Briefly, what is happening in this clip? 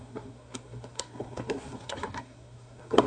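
Hand tool and stiff cable wires worked inside a plastic electrical box, making irregular rapid clicks and scratches with a few sharper knocks. The cable ends are being prepared by stripping the sheathing and sorting the wires.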